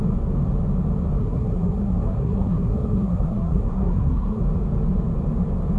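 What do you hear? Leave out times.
Steady rumble of a car driving along a road, tyre and engine noise heard from inside the cabin, low and muffled.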